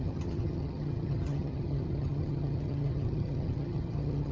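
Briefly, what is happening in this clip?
Airbus A321 cabin noise while taxiing after landing: a steady low rumble from the engines at taxi power and the rolling gear, with a steady hum over it and a few faint clicks early on.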